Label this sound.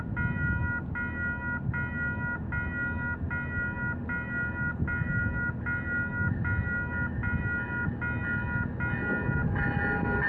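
train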